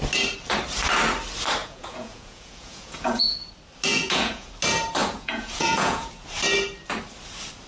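Apacs Graphite 999 badminton racket strung with Yonex BG66 Ultimax string repeatedly striking a shuttlecock against a wall: about a dozen sharp, pinging string hits in quick succession, with a pause about two and a half seconds in.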